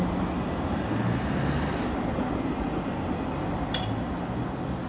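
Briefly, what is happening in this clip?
Articulated tram passing close by.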